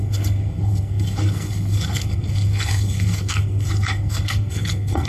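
Gloved hands kneading and squashing seasoned minced veal in a plastic bowl: soft, irregular sticky squelching as the spices and onion are worked into the meat, with a few sharp clicks in the last couple of seconds, the loudest near the end. A low steady hum runs underneath.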